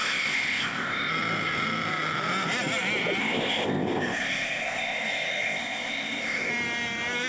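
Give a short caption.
Radio-controlled monster truck's motor revving hard and easing off as the truck churns through a mud pit, its high pitch rising and falling again and again.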